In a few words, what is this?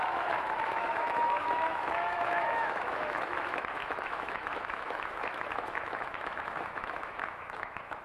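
applause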